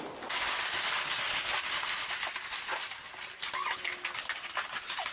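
Plastic packaging wrap crinkling and rustling as a wrapped bike is handled and lifted, then scattered light clicks, with one sharp click near the end.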